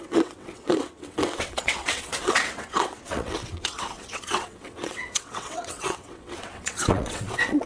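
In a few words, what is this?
ice eating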